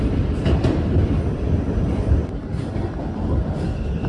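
R46 subway car heard from inside, running along the track with a steady low rumble and the click of wheels over rail joints; a thin high squeal begins near the end.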